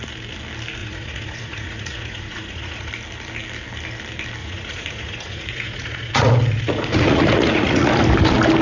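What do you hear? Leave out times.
Hand rummaging through plastic balls in a bucket of water: splashing and sloshing with light knocks of the balls.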